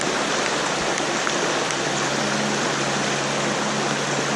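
Steady rush of a fast, shallow river riffle flowing past, with a few faint ticks.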